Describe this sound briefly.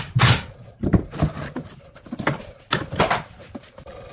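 Irregular sharp knocks and taps of wood and tools being handled.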